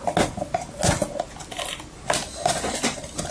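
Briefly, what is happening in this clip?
Fingernail picking and scratching at the clear tape seal on a cardboard figure box.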